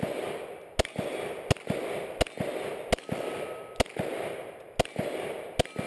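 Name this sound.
pistol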